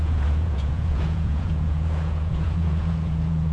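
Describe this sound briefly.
Sailboat under way: water rushing along the hull and wind on the microphone, over a steady low drone.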